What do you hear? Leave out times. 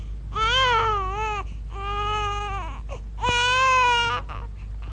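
Newborn baby crying.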